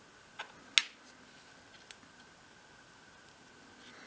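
A few light clicks and taps of metal tweezers handling tiny dolls-house miniatures, the sharpest about a second in, over quiet room tone with a faint steady high tone.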